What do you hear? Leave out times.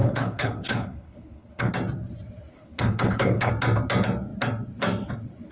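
Gas fireplace ignition and control valve working while the pilot is being lit.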